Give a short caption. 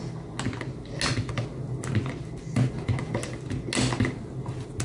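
Irregular light clicks and ticks from a drill's keyless chuck being handled and twisted tight by hand.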